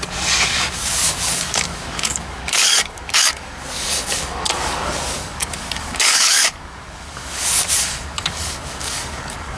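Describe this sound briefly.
A power drill runs in several short bursts.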